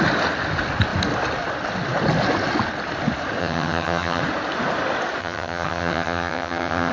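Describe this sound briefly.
Steady rush of river current, with small waves lapping around the kayak the recording is made from.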